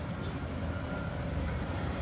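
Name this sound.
diesel engine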